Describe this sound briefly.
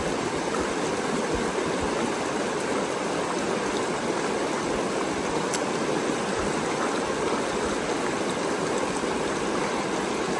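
Shallow river running steadily over rocks and riffles: an even, unbroken rush of water.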